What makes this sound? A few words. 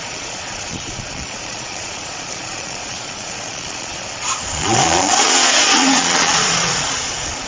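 car engine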